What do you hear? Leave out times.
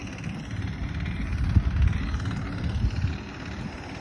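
Wind buffeting the microphone.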